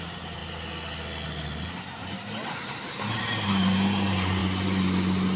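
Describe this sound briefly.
Diesel engine of a Mercedes-Benz tractor unit hauling a tank container, labouring up a hill climb.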